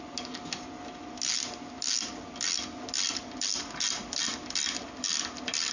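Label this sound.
ratchet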